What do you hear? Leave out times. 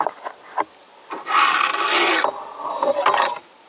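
Light knocks of wood against the canoe.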